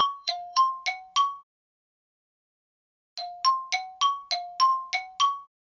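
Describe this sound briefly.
A two-note chime rings in repeating bursts.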